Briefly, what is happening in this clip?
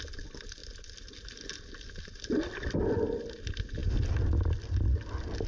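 Underwater sound picked up through an action camera's housing: muffled rushing and gurgling of water as a free-diver swims.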